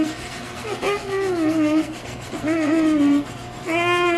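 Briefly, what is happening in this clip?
A child humming a wordless tune, a string of short held notes that step up and down, over the faint rubbing of a coloured pencil on paper.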